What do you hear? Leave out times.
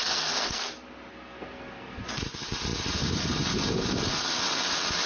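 MIG welding arc running as a bead is laid.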